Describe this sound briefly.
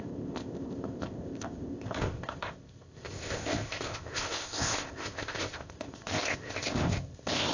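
Plastic and paper frozen-food packages crinkling and rustling as they are handled in an open freezer drawer, over the steady hum of the refrigerator.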